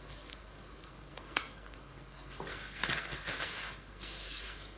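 Eating sounds at a table: a single sharp tap on tableware about one and a half seconds in, then a few seconds of chewing and soft mouth noises.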